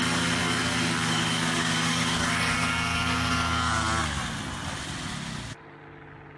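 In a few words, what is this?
paramotor engine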